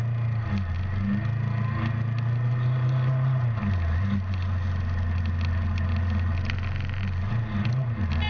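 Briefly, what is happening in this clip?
Kawasaki Ninja 650R's parallel-twin engine running at road speed, heard from the rider's own bike with wind rush on the microphone.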